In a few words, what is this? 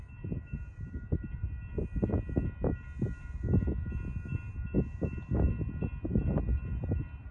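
wind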